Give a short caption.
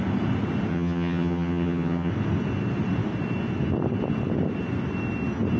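Passenger railway coach rolling past on steel rails, a steady low rumble of wheels on track with a thin steady high whine.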